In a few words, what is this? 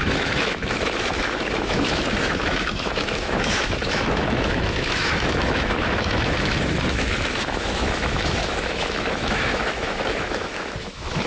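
mountain bike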